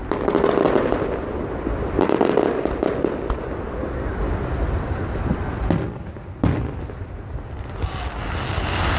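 Consumer fireworks going off: two quick runs of rapid crackling pops, then two single sharp bangs a little under a second apart, and a steady rushing hiss building near the end.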